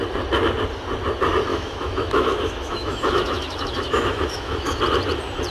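Steam locomotive, an LNER V2 2-6-2, working a heavy freight uphill, its exhaust beating in a slow, even rhythm over a low rumble. Small birds chirp above it about two and a half and five seconds in.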